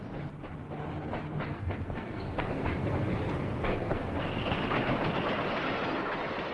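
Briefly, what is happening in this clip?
Electric streetcar running past on street rails.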